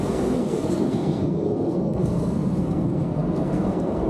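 Electric Husqvarna chainsaw cutting into a tree trunk: a loud, steady, rough noise. Its thin high motor whine fades out about one and a half seconds in while the rough noise goes on.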